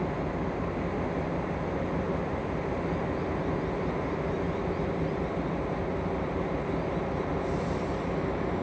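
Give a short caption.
Diesel locomotive 42103's EMD two-stroke V16 engine running steadily as the locomotive and its carriages move slowly along the track.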